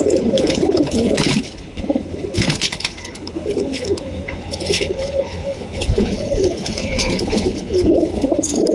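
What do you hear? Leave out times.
A flock of domestic pigeons cooing, many overlapping low warbling coos, with scattered sharp clicks throughout.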